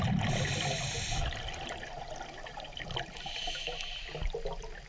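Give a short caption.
Scuba regulator heard underwater.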